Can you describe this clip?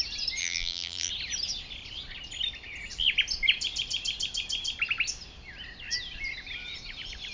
Soundscapes > Nature
AMBIANCE oiseaux - birds soundscape
AMBIANCE d'oiseaux bavards - many birds quiet in countryside, Zoom H4 XY
bird, pitched